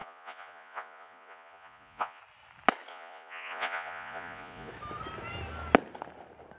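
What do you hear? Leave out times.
Distant consumer fireworks going off around a neighbourhood: scattered sharp bangs and pops at uneven intervals.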